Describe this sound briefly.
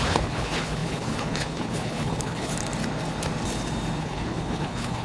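Bakery kitchen work: a few light clicks and knocks of handling over a steady low machine hum.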